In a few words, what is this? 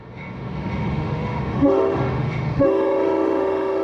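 diesel locomotive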